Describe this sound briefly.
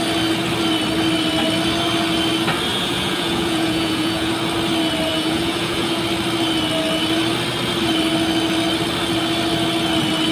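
Diesel engines of a JCB 3DX backhoe loader and a Swaraj 855 FE tractor running steadily while the backhoe digs and loads. The hum holds one pitch that wavers slightly.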